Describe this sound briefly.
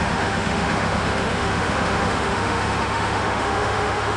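Old Scania-Vabis truck engine running steadily.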